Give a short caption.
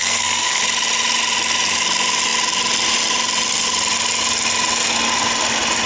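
Hydraulic drive of a radio-controlled CAT 5110 model excavator whining steadily as the upper structure swings round.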